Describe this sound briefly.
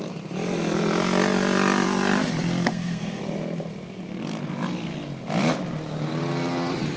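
Sport ATV engine revving up and down with the throttle as it rides across dirt, its pitch climbing and dropping several times.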